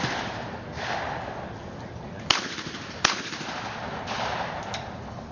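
28 gauge shotgun shots on a skeet field: a report at the start, then a pair of shots about three quarters of a second apart, as in a skeet double, each trailing off in an echo, with a fainter pop near the end.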